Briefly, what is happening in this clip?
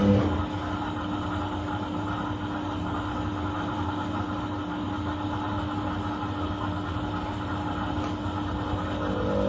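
Candy CS1292D3 front-loading washing machine in its first rinse, the drum tumbling a wet load.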